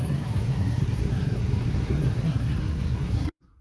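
Dense road traffic, mostly motorcycles with some cars, giving a steady low engine noise that cuts off suddenly about three and a half seconds in.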